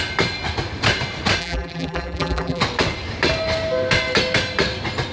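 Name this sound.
train wheels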